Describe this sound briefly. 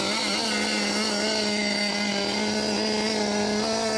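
Small two-stroke nitro glow engine of an RC monster truck running at a steady high buzz, with several brief throttle blips that raise the pitch for a moment.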